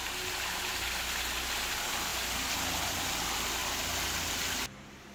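Steady, loud rushing noise with a low engine-like hum beneath it, cutting off abruptly about four and a half seconds in to a quieter low hum.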